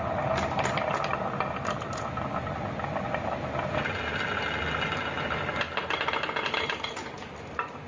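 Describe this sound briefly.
Marbles rolling and clattering down a toy marble-run track: a continuous rolling rattle with many quick clicks and knocks as the balls hit track pieces and each other.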